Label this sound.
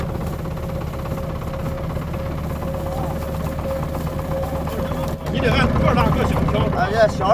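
boat engine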